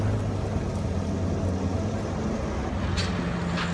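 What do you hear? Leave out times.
Engine running with a steady low drone that shifts slightly in pitch, over a rough, noisy background, with a few faint clicks.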